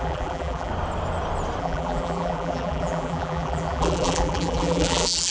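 Outdoor ambience: a steady low rumble with faint bird chirps, then a short burst of hiss near the end.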